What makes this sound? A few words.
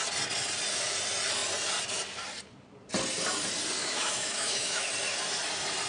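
aerosol spray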